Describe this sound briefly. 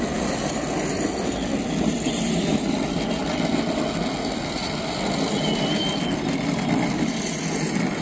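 Battery-powered toy train running steadily round a plastic track, its small motor and gears whirring.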